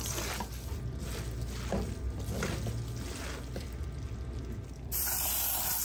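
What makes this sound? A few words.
frying food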